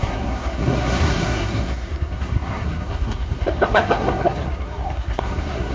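Chickens clucking in short calls, a cluster of them about three and a half seconds in, over the low, steady running of a fodder chaff cutter.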